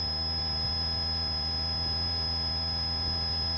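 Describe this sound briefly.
Steady electrical whine and hum on the cockpit intercom audio: several thin tones at once over a low hum.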